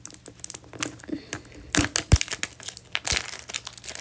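Thin plastic wrapper on a plastic toy egg crinkling and tearing as fingernails pick at it and peel it off. It comes as a run of small sharp crackles, the loudest about two seconds in.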